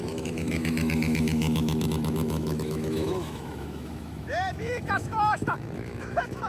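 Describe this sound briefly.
Motorcycles running and revving as they pass, engine pitch climbing and falling, with a crowd's voices and shouts over them.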